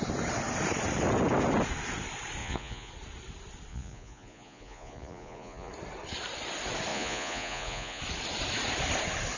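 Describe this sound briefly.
Small surf breaking and washing up a sandy beach, swelling and fading in several long surges, with wind buffeting the phone's microphone.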